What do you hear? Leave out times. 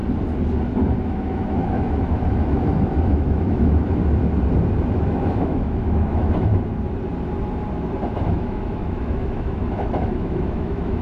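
Sanyo 5030 series electric train running between stations.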